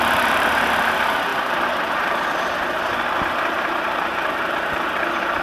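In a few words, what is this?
truck engine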